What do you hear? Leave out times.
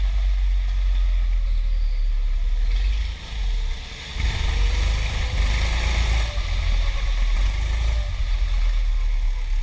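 Go-kart motor running under hard driving, its pitch rising and falling through the corners, over a heavy low rumble from the kart shaking the camera.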